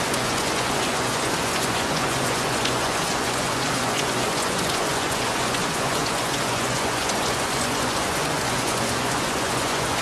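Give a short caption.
Steady rain falling, an even hiss with faint scattered ticks of single drops.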